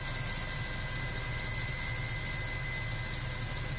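Firefighting helicopter's engines and rotor running steadily in flight, a constant low drone with a faint regular high ticking about four times a second.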